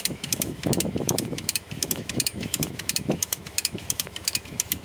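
Come-along ratchet clicking quickly, several clicks a second, as its handle is worked to pull tension into woven-wire fence, over a steady idling engine.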